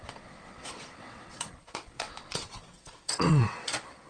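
Scattered small clicks and taps of hands working open a small cardboard model-car box with a tool. About three and a half seconds in, a short vocal grunt falling in pitch.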